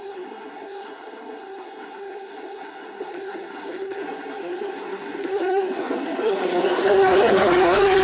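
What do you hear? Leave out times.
A locomotive-hauled train of vintage passenger coaches approaches with a steady hum.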